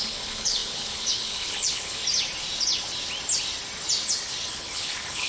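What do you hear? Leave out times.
Jungle ambience recording.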